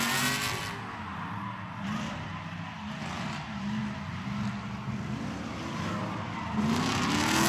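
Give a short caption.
Two drift cars sliding in tandem, engines revving up and down with the throttle while the tyres skid and squeal.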